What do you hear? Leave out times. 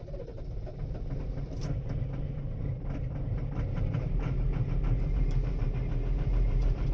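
Fendt 930 Vario tractor's six-cylinder diesel engine cold-starting.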